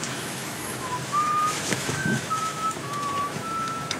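A person whistling faintly: a slow, short tune of about six held notes, each a little higher or lower than the last, starting about a second in.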